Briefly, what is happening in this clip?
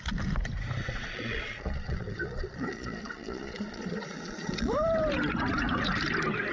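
Scuba regulator breathing underwater.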